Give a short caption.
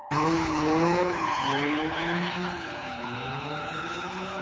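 A car sliding in a burnout or drift, its engine revving up and down again and again over continuous tyre screech from spinning rear wheels.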